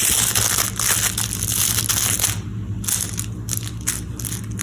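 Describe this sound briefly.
Weimaraner puppy chewing and gnawing a plush duck toy.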